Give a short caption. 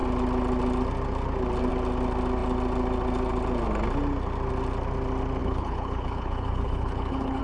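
Perkins 4.236 four-cylinder diesel in a JCB 1400B backhoe running.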